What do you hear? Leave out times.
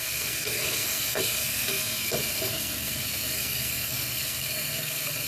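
Chicken pieces and garlic sizzling in hot oil in a metal wok, with a metal spoon scraping and clinking against the pan as they are stirred and turned.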